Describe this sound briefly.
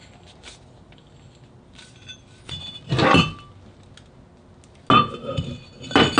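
Heavy steel parts knocking and clanking as a steel pipe is screwed into a pipe mount and an old brake rotor is fitted onto it. Irregular clinks.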